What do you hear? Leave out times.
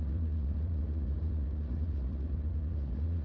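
Steady low rumble of a car cruising at motorway speed, heard inside the cabin: tyre and road noise with the engine underneath, even and unchanging throughout.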